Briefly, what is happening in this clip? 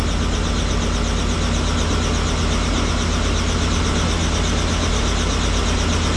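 Helicopter turbine engine and rotors running with a loud, steady drone.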